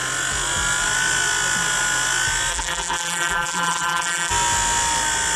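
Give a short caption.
Homemade brushless DC motor with a tin-can outer rotor running with a high electric whine.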